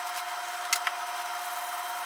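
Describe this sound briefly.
A steady high-pitched hum over an even hiss.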